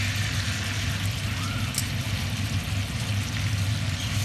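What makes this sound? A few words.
sizzling steak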